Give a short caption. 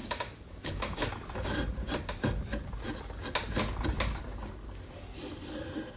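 Drawknife shaving the outside of a green-wood bowl blank: a continuous run of irregular scraping, slicing pulls of the blade through the wood, with sharp clicks here and there.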